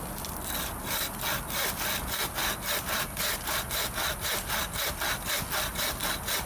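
Wooden-framed bow saw cutting through a fallen pine branch, in steady back-and-forth strokes about three a second, starting about a second in.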